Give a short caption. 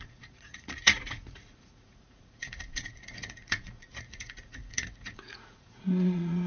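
Scattered clicks and small clatters of an opened plastic LED flashlight housing being handled on a work mat.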